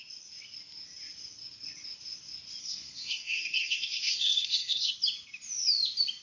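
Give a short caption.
Birds chirping and twittering in rapid bouts of high notes, with short pauses between bouts, over a faint steady high buzz.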